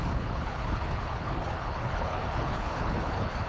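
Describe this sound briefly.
Diesel engines of a salt-spreader dump truck and a wheel loader running steadily as the truck moves into place and the loader comes up to load it with salt.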